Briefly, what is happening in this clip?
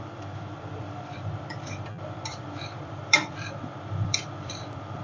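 Scattered sharp clicks and taps of metal spatulas on a rolled ice cream cold plate.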